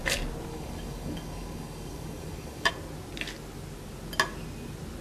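A few faint, scattered light clicks as handfuls of grated coconut are dropped into a mixer-grinder jar, the hand and bowl lightly touching the jar.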